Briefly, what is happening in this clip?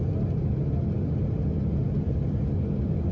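Loud, steady, low roar heard inside a Boeing 777 cabin in flight. It comes from a Pratt & Whitney PW4000 jet engine that has disintegrated, its cowling torn off and a fire burning in its core, mixed with the airliner's in-flight noise.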